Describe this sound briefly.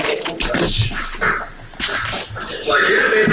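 Stack of Topps Chrome baseball cards handled and flipped through by hand: light clicks and rustling of slick card stock as cards slide past one another and are set down on the table.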